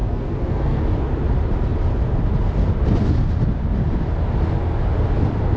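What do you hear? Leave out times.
A car driving at steady speed: a continuous low road and tyre rumble with wind noise.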